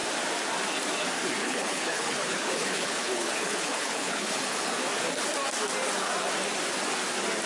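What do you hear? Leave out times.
Indoor swimming pool hall ambience: a steady, echoing wash of crowd voices mixed with the splashing of swimmers racing backstroke.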